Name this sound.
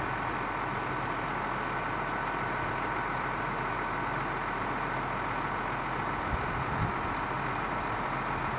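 diesel engine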